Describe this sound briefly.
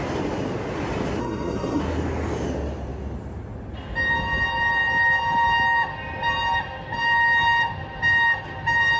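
Diesel locomotive sounding a long horn as it approaches.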